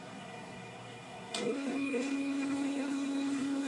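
Wanhao Duplicator 4 3D printer's stepper motor driving the build platform at the start of a print, a steady motor whine. About one and a half seconds in it switches abruptly to a louder, higher whine.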